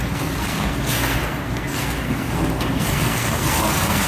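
Steady low rumble of background noise around a claw machine, with one sudden knock near the end.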